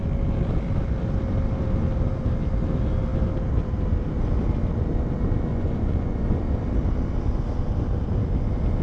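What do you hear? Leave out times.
KTM Duke 390 single-cylinder engine running at a steady cruising speed over a constant rush of noise.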